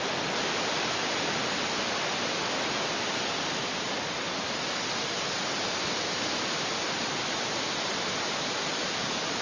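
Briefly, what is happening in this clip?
Rushing water of a fast mountain stream.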